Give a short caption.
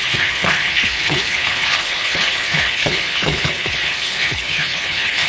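Sliced bell peppers and onions sizzling in a hot frying pan, a steady frying hiss.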